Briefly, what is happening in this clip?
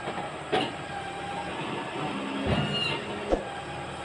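Lovol backhoe loader's diesel engine running steadily, with brief high squeals and a few sharp knocks as its backhoe arm and bucket are moved.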